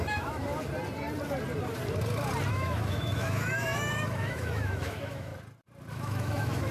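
Crowd chatter and hubbub of a packed street fair over a steady low rumble, with a few high rising whistle-like glides about three and a half seconds in. The sound cuts out for a moment about five and a half seconds in, then the crowd noise resumes.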